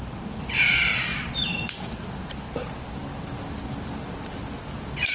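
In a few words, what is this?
bird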